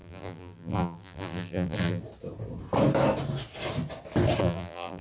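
A cardboard shipping box being opened by hand: a box cutter scraping through the tape, then the cardboard flaps rustling and an inner cardboard box dragged out, as a string of irregular scrapes and knocks.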